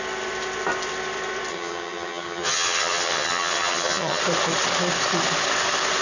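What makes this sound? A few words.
frying pan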